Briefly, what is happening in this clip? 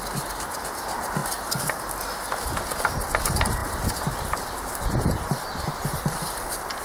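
Hands fitting the plastic air box lid and intake duct in a van's engine bay: scattered light plastic clicks and knocks.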